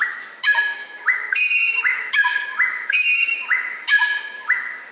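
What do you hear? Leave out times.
Greater racket-tailed drongo singing.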